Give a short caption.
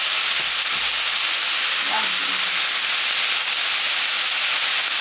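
Cabbage leaves sizzling in hot oil in a frying pan while they are tossed with tongs, a steady hiss throughout. A few knocks come through.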